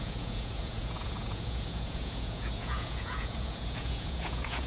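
Nine-week-old standard poodle puppies at play: a few faint short squeaks around the middle and some light clicks near the end, over a steady low hum and hiss.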